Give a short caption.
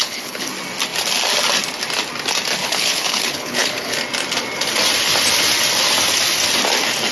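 Shark upright vacuum running over carpet, its brushroll and suction taking up small hard debris that crunches and rattles up into the machine as a dense stream of sharp clicks over the motor noise.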